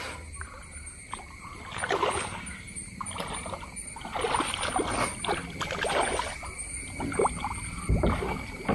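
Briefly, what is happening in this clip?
A hooked Malabar snakehead thrashing at the surface beside a kayak as it is being netted.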